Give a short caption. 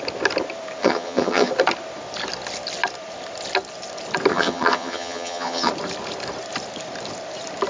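Small outboard motor being pull-started: a series of separate rope pulls, each a short burst of the engine turning over quickly, with pauses between them.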